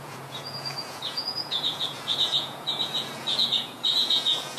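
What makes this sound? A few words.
bumble bee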